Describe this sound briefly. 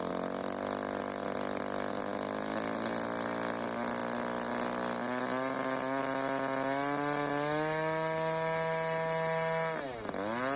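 DLE 20cc single-cylinder two-stroke petrol engine with side exhaust, running in a 60-size RC Chipmunk model plane.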